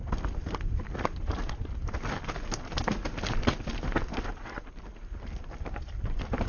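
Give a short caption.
Mountain bike descending a rocky trail of loose limestone: tyres crunching and knocking over stones in a dense, uneven clatter, with the bike rattling over the bumps. Wind rumbles on the camera microphone, louder at speed.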